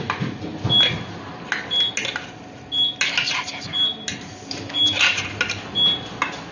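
A metal fork scraping and tapping against an opened tuna can as the tuna is worked out, giving irregular metallic clicks and knocks. A faint short high beep repeats about once a second.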